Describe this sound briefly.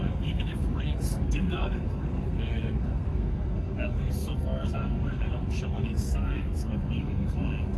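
Steady, loud engine and road noise inside a moving semi-truck's cab, with a man's voice talking over it.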